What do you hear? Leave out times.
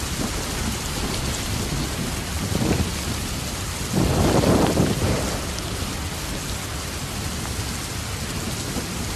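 Steady rain falling over open rocky ground, with a low rumble underneath.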